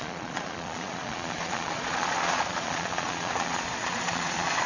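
Metal push sled scraping across concrete as it is driven forward, a steady scraping noise that grows louder as it comes closer.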